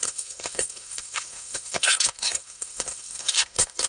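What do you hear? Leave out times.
Metal-on-metal knocks and clicks from hand tools and parts on a welded steel tube frame.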